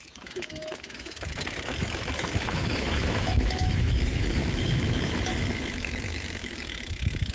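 Mountain bike rolling over a rough trail: a low rumble of tyres on the ground builds up after about a second and a half, with scattered clicks and rattles.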